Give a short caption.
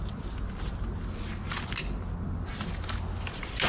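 Folding camping chair being assembled by hand: nylon fabric rustling and handled, with several sharp clicks and clacks of its aluminium poles fitting into place.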